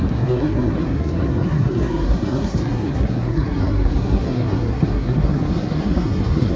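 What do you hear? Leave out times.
Low, steady rumble of a car's engine and tyres on the road while driving, heard from inside the car, swelling a little now and then.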